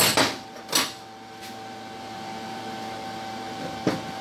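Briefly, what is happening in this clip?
Small steel test pieces clinking and knocking on a steel welding table as they are handled with pliers: a handful of sharp metal knocks.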